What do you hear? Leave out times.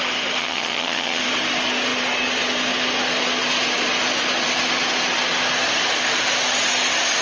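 Electric model trains running around a layout: a steady rumble of wheels on the track and whirring motors, with a steady low hum underneath.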